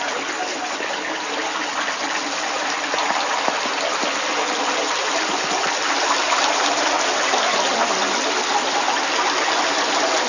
Dalfsen, The Netherlands - Fieldrecording At Huize Den Berg
Fieldrecording at the forest/estate of Huize Den Berg during Winter